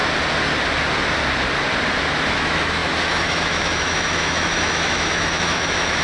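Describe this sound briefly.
Steady rush of air over an FPV glider in flight, picked up by its onboard camera's microphone, with a faint steady low hum beneath it.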